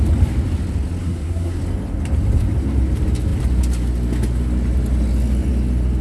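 Kombi camper van driving on the road, heard from inside: a steady low engine and road rumble, with the engine note shifting about three seconds in.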